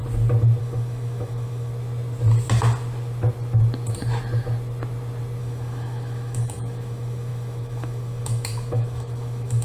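A few scattered sharp clicks of a computer mouse over a steady low electrical hum.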